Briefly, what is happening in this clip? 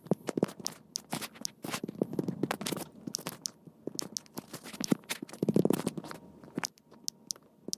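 Quick, irregular clicks of typing and tapping on a smartphone's on-screen keyboard, in runs with short pauses, with a few soft low thumps between.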